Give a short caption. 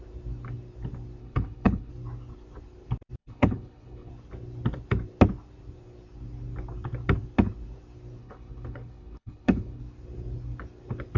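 Computer keyboard keys and mouse buttons clicking at an irregular pace, as edge loops are selected and scaled with S, Y, 0 shortcuts, over a steady low hum.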